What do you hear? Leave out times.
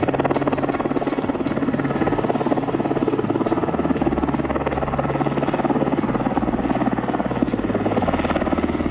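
Eurocopter AS332 Super Puma helicopter in flight, its rotor and twin turbine engines running steadily and loudly.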